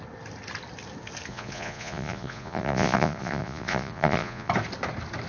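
Water running from a garden hose onto wet paving, then a puppy splashing about in a plastic paddling pool, with irregular splashes and knocks on the plastic from about two and a half seconds in.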